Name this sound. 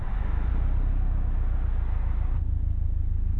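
car engine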